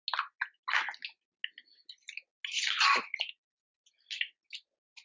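Silicone spatula mixing sauce into raw chicken pieces and potato chunks in a ceramic bowl: a string of short wet squelches and scrapes, the longest about two and a half seconds in.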